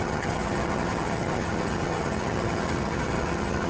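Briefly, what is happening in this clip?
Heavy vehicle engine idling steadily.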